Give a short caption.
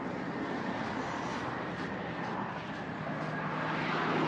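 Steady highway traffic noise from vehicles passing at speed.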